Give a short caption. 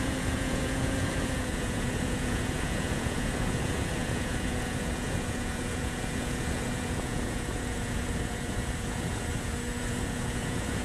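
Radio-controlled FPV model airplane's motor and propeller whining steadily over loud wind rush on the onboard camera.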